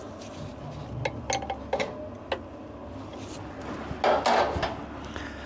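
Light metallic clinks and taps of a steel high-pressure fuel line and an injector block-off cap being handled and fitted on a diesel common rail, with a louder clatter about three and a half seconds in.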